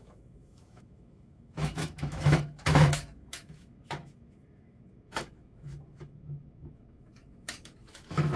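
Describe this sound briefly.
Scattered clicks, knocks and light rattles of flat-pack parts being handled and fitted together while a mini greenhouse is being assembled, coming irregularly, some louder than others.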